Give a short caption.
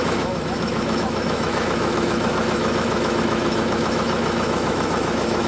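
Ford 861 tractor's diesel engine idling steadily.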